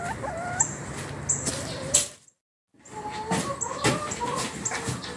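Domestic hens clucking in short rising calls around feed. The sound drops out completely for about half a second halfway through, then more clucking follows with a few sharp knocks.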